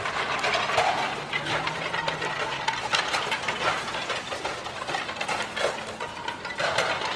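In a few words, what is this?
roof tiles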